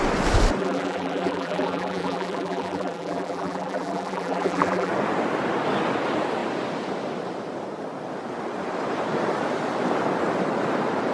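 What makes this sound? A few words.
wind and surf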